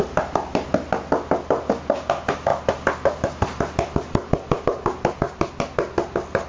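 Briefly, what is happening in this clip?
A metal ladle spreading tomato sauce over a pizza in a pan, with scattered scrapes and knocks.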